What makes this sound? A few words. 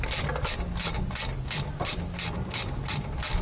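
ratchet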